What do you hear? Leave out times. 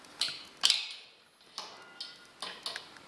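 Steel open-end spanner clinking and knocking against the upper punch fittings of a manual single-punch tablet press as the hardness adjustment is loosened and turned: irregular metallic clicks and clanks.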